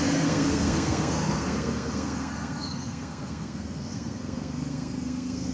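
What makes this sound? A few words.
vehicle engine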